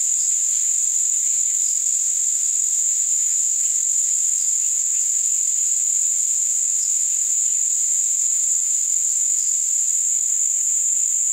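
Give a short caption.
Insects trilling in one steady, unbroken high-pitched drone, with a few faint short chirps now and then.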